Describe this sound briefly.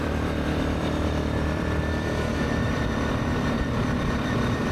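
ATV engine running steadily at cruising speed on a gravel road.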